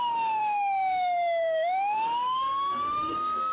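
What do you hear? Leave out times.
Emergency vehicle siren wailing.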